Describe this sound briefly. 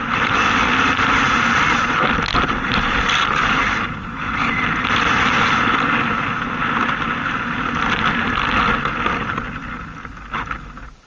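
Onboard sound of an electric 1/10 RC drift car (Yokomo DRB chassis) driving laps: motor, drivetrain and hard tyres sliding on asphalt, rising and falling with the throttle.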